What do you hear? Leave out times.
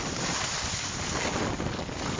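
Wind rushing over the microphone of a skier moving downhill, with skis hissing and scraping over packed snow. The noise is loud and steady, swelling and easing in strength.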